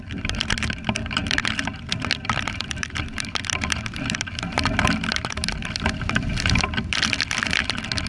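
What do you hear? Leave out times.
Wind-driven rain hitting the camera's housing as dense, irregular taps, over wind rumbling on the microphone.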